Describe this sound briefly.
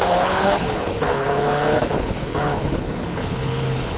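Cosworth engine of a four-wheel-drive Fiesta Proto off-road racer, heard from inside the cockpit, revving hard under racing load. Its pitch climbs and drops again and again as the driver shifts gears and lifts off, with a few short lifts along the way.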